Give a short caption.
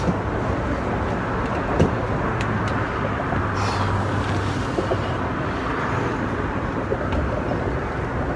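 Steady road-traffic noise, an even rushing hum with a few faint clicks.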